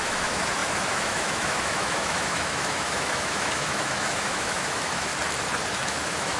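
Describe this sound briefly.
Steady rain falling: a dense, even hiss with a few individual drops standing out.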